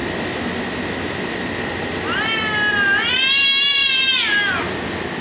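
Domestic cat giving one long, drawn-out yowl from about two seconds in, rising in pitch and then falling away near the end. It is the threat yowl of two cats in a standoff before a fight.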